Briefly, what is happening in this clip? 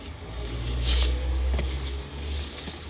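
Opel Corsa A's front door being unlatched and opened.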